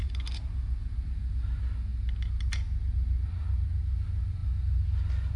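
Hand-pump oil can clicking as its trigger is worked, in two quick groups of about three strokes each: one just after the start and one around two seconds in, squirting lube onto the valve tips. A steady low rumble runs underneath throughout.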